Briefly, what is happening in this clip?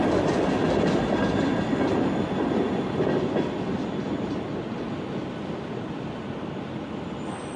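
Loaded freight train of tank cars rolling past, steel wheels clicking over the rail joints under a steady rumble.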